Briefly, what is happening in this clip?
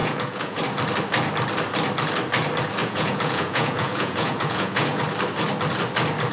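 Automatic wire chain-making machine running steadily, a rapid, even mechanical clatter from its forming head as it works wire into chain.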